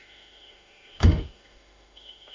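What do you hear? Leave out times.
Car doors being handled and shut: a few clicks and knocks.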